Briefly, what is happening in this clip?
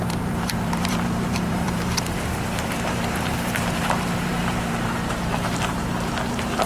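An engine idling steadily under a light noise haze.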